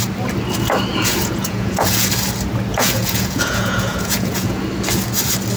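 Eating by hand: fingers picking through rice and chicken on a plastic sheet, with faint rustling and three sharp clicks about a second apart in the first half.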